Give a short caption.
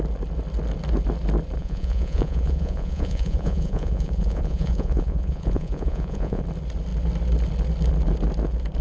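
Wind noise on the microphone of a bike-mounted camera, over the rumble of a bicycle's tyres on a gravel road with constant small rattles and knocks.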